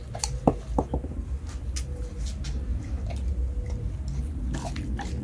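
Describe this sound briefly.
A dog chewing raw carrot: an irregular run of sharp crunches as it bites down.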